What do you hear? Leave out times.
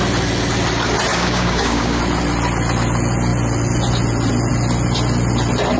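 Volvo EC18C mini excavator's diesel engine running steadily while the machine slews round and tracks away.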